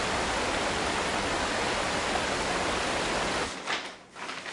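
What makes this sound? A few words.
rushing noise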